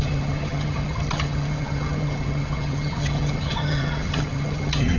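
Typing on a computer keyboard: a few scattered key clicks over a steady low hum.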